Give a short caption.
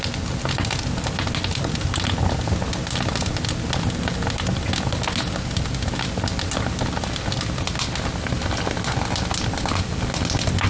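Tip of a first-generation Apple Pencil tapping and scratching on the glass screen of a 2017 iPad Pro 10.5 while sketching.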